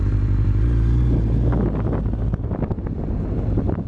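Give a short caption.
Motorcycle engine heard from on board while riding slowly, its pitch rising and falling with the throttle.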